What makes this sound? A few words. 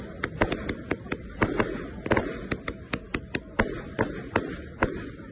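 fireworks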